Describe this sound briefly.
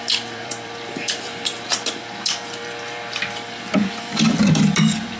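King crab shell cracking and snapping as it is peeled apart by hand, with wet chewing, over a steady low hum.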